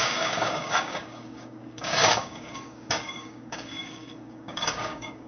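Plastic spatula scraping and rubbing across the bottom of a greasy nonstick frying pan in several strokes, the loudest about one and a half seconds in.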